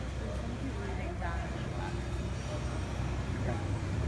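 Street ambience: steady low traffic noise with snatches of voices from people nearby.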